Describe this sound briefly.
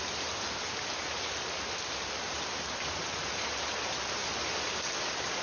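Rain falling steadily, a dense even hiss.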